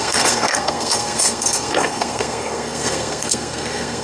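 Light clicks and taps from handling small hand tools, several in the first two seconds and one more near the end.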